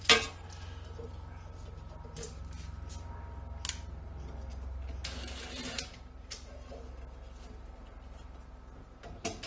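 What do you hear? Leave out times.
Cordless drill-driver running in short bursts as it drives in the screws of a plastic inverter cover, with clicks and knocks from handling.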